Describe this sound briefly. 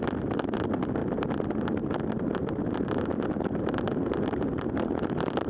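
Steady wind rush buffeting the microphone of a camera on a road bicycle riding at nearly 40 km/h, mixed with the hiss of its tyres on a wet road surface.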